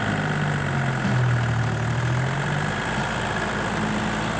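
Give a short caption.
Small Kubota tractor's diesel engine running under load as it drags a tillage implement through a wet rice paddy.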